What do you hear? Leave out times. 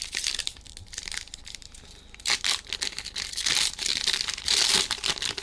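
Plastic cello-pack wrappers of Mosaic football cards being torn open and crinkled.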